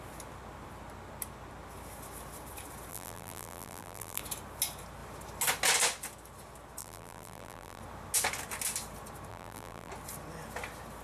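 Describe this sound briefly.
Hammer blows on a 2004 Honda Pilot's brake rotor that is stuck on the hub, the rotor having no press-out screws to push it off.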